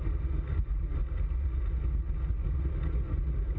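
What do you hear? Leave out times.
Steady wind noise over a handlebar-mounted camera's microphone as a road bike rolls along at speed, mixed with road noise from the bike.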